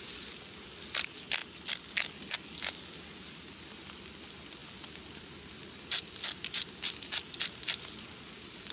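Thick steak sizzling in a frying pan on a gas camping stove, a steady hiss, while a grinder is twisted over it to season the meat in two runs of quick crunching strokes: one about a second in, and another about six seconds in.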